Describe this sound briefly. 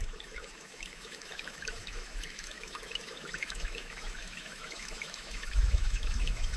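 A stream trickling and running over rocks.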